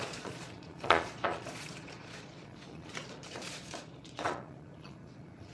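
Clear plastic bag crinkling and rustling in gloved hands as it is opened and folded over the rim of a drinking glass, in a few short bursts with pauses between. A faint low hum runs underneath.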